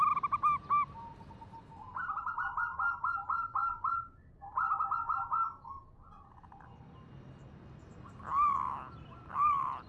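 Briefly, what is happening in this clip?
Female zebra dove (perkutut) calling for a male: a series of short, rapid trilled coo phrases with pauses between them.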